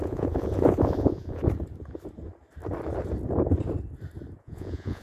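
Footsteps crunching on dry dirt and bark mulch, in two stretches of steps with a short pause about halfway.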